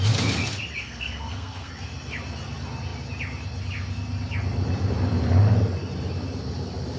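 A speedboat's engine idling low and steady, swelling briefly about five seconds in, with birds chirping over it in a few quick falling calls. Near the start comes a brief swish of leaves as the hull pushes through palm fronds.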